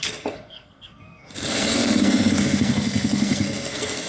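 Industrial single-needle sewing machine (Jack) stitching at speed, starting about one and a half seconds in, with a rapid, even needle rhythm.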